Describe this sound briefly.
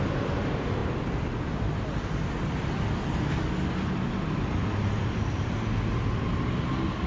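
Steady city street traffic.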